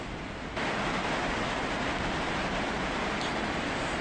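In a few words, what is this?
rain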